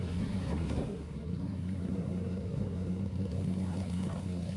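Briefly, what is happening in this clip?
A 2016 Yamaha MT-09's 850 cc DOHC inline-three engine idling steadily through its stock exhaust.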